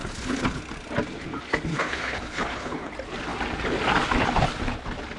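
Mountain bike rolling over a rough dirt trail: tyres crunching, with scattered clicks and knocks from the bike, busiest about three and a half to four and a half seconds in.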